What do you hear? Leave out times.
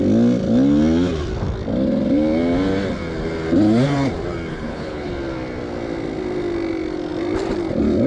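Dirt bike engine being ridden on a trail, revving up and falling back over and over.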